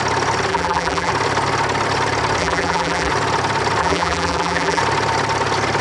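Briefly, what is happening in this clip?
An engine idling steadily, an even running sound that does not change.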